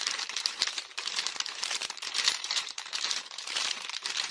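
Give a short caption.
Plastic snack wrapper crinkling and crackling continuously as hands squeeze and pull open a pack of chocolate-coated marshmallow biscuits.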